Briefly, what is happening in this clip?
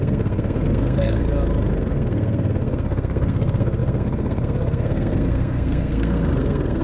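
Small air-cooled gasoline engine on a jon boat's stern running steadily under way, with wind and water rush over it.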